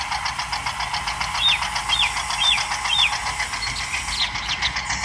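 Small electric motor and plastic gears of a homemade toy tractor and grain cart running with a fast, even ticking. A few short high chirps sound over it in the middle.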